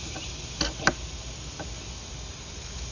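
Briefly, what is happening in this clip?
Beading plane cutting a groove along a wooden post.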